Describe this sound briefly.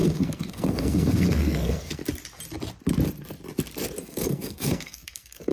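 Packing tape on a cardboard shipping case being slit with a small keychain box cutter: irregular scraping strokes of the blade through tape and cardboard, with the keys on the keyring jangling.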